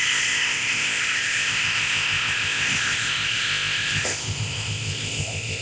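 Powered fluid pump running steadily with a hiss over a low hum, pumping automatic transmission fluid into a transmission that is seriously low on fluid.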